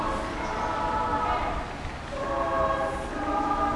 Prva gimnazija, Maribor, Slovenia - school choir, fountain, swallows, passers-by, cars
10 May, 11:15